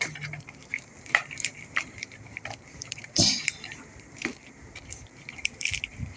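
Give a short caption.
Hands handling a cardboard watch box and bubble-wrap packaging.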